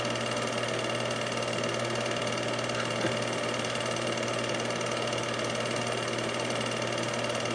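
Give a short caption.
An 8mm film projector running: a steady mechanical whirr and hum that does not change across the picture's scene cuts.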